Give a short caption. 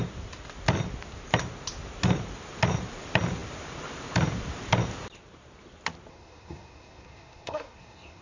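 Cleaver chopping through raw duck pieces on a wooden chopping board.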